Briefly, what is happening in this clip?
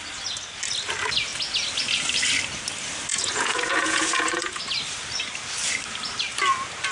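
Dried maize kernels rattling as they are handled and dropped into a clay pot, with water poured in from a steel bucket.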